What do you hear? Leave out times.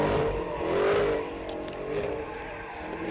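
Dodge muscle car V8 revving up and down hard through donuts, its rear tires spinning and squealing on the asphalt.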